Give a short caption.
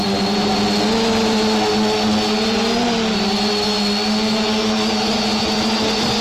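A small drone's electric motors and propellers whining steadily, picked up by its own onboard camera.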